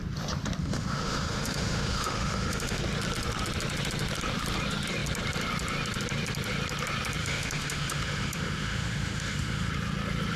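A small engine running steadily, with many faint, sharp clicks scattered through the middle.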